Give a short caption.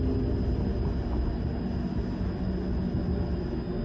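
Streetcar running along a city street, heard from inside the car: a steady low rumble of wheels and motor, with a faint steady high whine and scattered clicks and rattles.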